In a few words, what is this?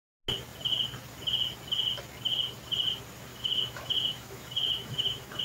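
cricket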